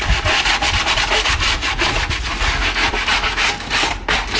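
A ball of scrunched-up aluminium foil scrubbed hard back and forth over a rusty cast iron pan in quick scraping strokes, scouring off the worst of the rust.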